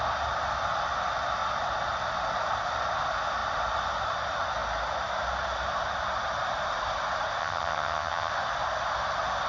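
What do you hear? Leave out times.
Steady rushing of stream water over rocks, heard through a camcorder's playback speaker.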